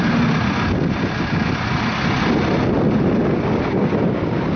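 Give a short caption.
A Case IH Farmall 100C tractor's four-cylinder diesel engine running as the tractor drives and raises its front loader. The engine speed rises and falls at times.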